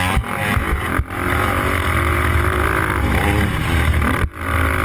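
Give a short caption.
A racing quad's engine at race pace, revving up and down as the throttle is worked, with a few brief dips where the throttle is cut.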